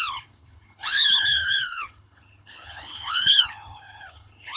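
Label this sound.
kitten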